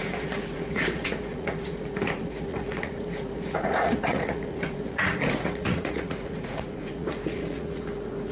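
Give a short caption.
Glossy plastic dog-food bag crinkling and rustling as a dog moves about with its head inside it.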